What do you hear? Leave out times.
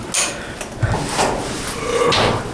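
A string of sharp knocks and clunks inside a steel submarine compartment, about six of them at uneven spacing, each ringing briefly.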